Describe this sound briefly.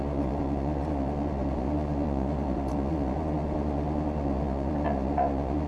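John Deere 9500 combine's diesel engine running steadily, a constant low mechanical hum.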